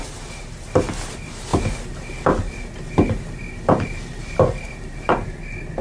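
Slow, even ticking knocks, about one every three quarters of a second, with a faint high chirp pulsing a couple of times a second behind them.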